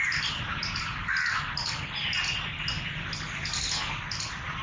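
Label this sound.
birds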